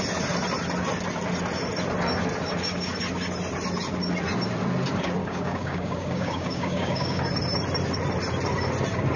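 Fiat-Hitachi FH200.2 crawler excavator travelling on its steel tracks: the diesel engine runs steadily while the tracks clank, with thin high squeaks over the top.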